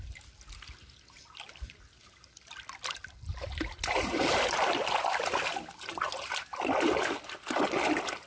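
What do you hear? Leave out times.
Pond water sloshing and splashing as a large aluminium basin is worked through it, dipped and tipped out again and again.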